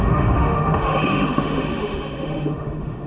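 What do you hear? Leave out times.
Muffled underwater noise heard through a diving camera's housing.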